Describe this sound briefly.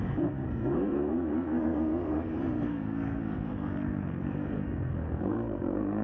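Motocross bike engine at full throttle on a sand track, its revs rising and falling as the rider works the throttle and gears.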